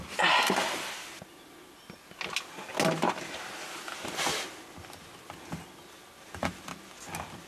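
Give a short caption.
Hands handling clear plastic water tubing and a black plastic barbed fitting.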